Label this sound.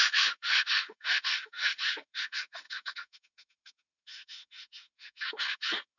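sanding block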